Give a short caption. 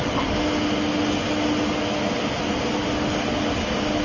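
Menzi Muck 535X walking excavator running steadily, its engine and hydraulics giving a constant drone with a steady hum.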